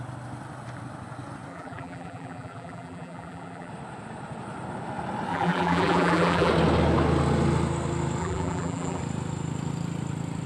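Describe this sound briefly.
A low engine hum.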